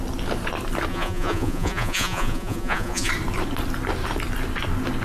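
Close-miked chewing of a bite of McDonald's buttermilk crispy chicken tender: irregular wet mouth clicks and crunchy crackles, with a couple of louder crunches partway through.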